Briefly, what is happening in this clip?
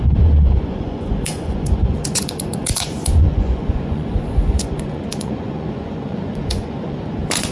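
Clear plastic shrink-wrap being torn and peeled off an Apple AirPods Pro box: scattered sharp crackles and tears.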